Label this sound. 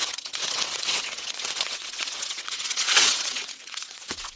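plastic wrap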